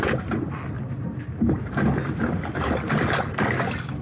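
Rubber plunger working a clogged refrigerated display-case drain: uneven sucking and splashing of water in the drain, with one sharp knock about one and a half seconds in. The plunging is breaking up plastic tags that block the drain line.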